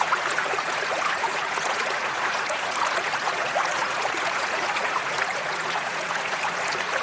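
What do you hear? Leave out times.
Water from a sheet spillway falling into a koi pond, a steady splashing and rushing without let-up.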